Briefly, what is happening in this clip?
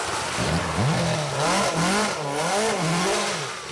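Rally cars driven flat out past the spectators, their engines revving hard, with the pitch climbing and dropping again and again through gear changes and throttle lifts.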